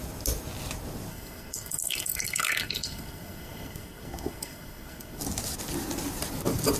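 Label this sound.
whisk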